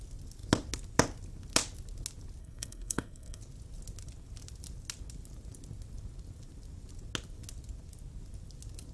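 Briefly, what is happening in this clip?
Wood fire burning in a fireplace: a low steady rumble with irregular crackling and scattered sharp pops from the logs, a few loud ones coming in quick pairs.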